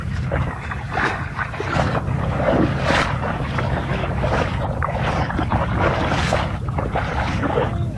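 Bare feet wading through shallow muddy water, splashing with each step in an irregular run of splashes.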